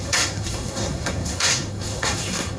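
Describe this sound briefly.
A few short, sharp clicks and knocks.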